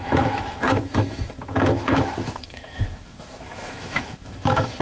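Hard plastic dishwasher parts, the water supply tube and its fitting, handled and pressed onto the sump: a series of sharp clicks and knocks with some scraping, the loudest pair about two seconds in and another pair near the end.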